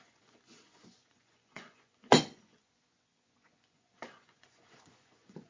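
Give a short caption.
Coughing and sputtering on a spoonful of dry ground cinnamon.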